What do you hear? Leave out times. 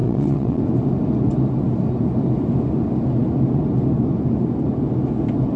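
Steady cabin noise inside a Boeing 767-400ER during descent: an even, low rush of airflow and engine noise with a steady low hum underneath.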